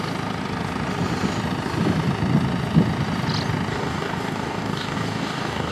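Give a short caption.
Small van's engine idling steadily, a low continuous rumble.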